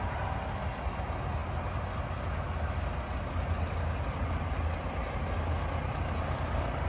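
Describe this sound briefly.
Semi truck's diesel engine idling steadily: a continuous low rumble with a broad noise over it.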